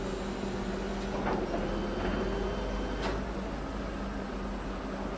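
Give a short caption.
Large military amphibious bridging vehicle's engine running.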